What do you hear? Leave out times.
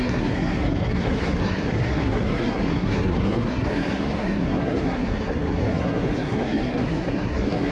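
Freight cars rolling past close by: a steady rumble with the clickety-clack of wheels over the rail joints.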